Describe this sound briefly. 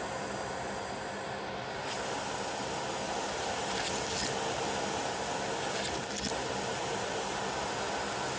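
Bosch BGS21X320 bagless cylinder vacuum cleaner running with a steady loud rush of suction.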